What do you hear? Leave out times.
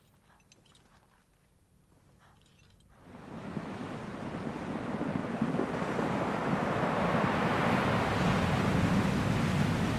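Ocean surf.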